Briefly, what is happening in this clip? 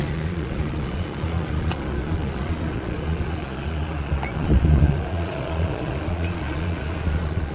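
Steady mechanical and street-traffic drone.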